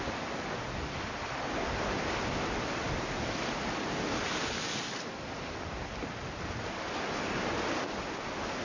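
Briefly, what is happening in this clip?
Heavy sea surf breaking and washing against rocks, with wind buffeting the microphone.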